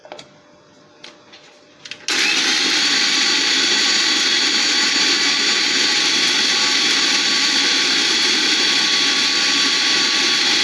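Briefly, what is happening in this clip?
Bajaj REX 500 mixer grinder running steadily with a steel jar of dried red chilli pieces, grinding them to a coarse powder.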